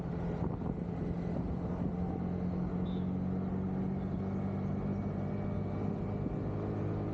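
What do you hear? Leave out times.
Honda scooter's small single-cylinder engine running at a steady cruising speed, an even hum that holds the same pitch throughout, over constant wind and road noise from riding in the open.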